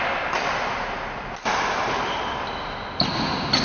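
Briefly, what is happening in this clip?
Badminton rally.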